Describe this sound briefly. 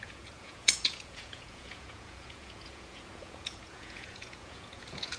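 Chewing and biting on chicken wings, with scattered small clicks and a few sharper snaps.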